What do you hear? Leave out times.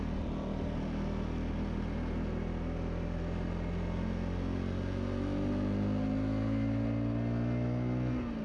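Lexmoto LXS's tuned ZY125SR single-cylinder four-stroke engine under way.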